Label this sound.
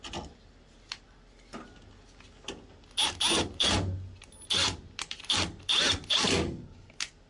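screwdriver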